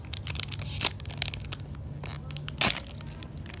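Crinkly plastic packaging being handled and torn open by hand: irregular crackling with a few sharper rips.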